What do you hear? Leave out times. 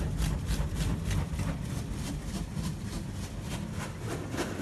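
AUTEC EV-2 automatic car wash spraying water onto the car, heard from inside the cabin.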